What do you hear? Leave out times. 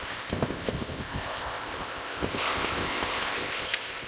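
Shallow surf washing in over sand, with wind buffeting the microphone.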